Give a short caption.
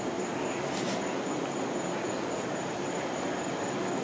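Night insect chorus: a steady, high-pitched trilling that holds throughout, over a soft background hiss.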